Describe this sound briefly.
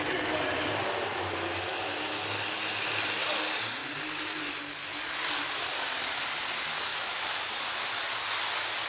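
Turbocharged diesel pulling tractor running at full throttle during a pull.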